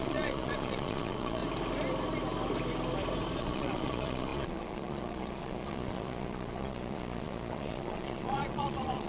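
Outboard motor of a small boat running steadily on the water, its hum shifting to a steadier single note about halfway through. Voices call faintly near the end.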